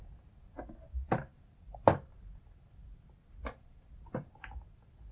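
Hard plastic parts of a Millennium Falcon toy ship clicking and knocking as a switch and its small cannon mount are worked by hand. About eight sharp, irregularly spaced clicks, the loudest a little under two seconds in.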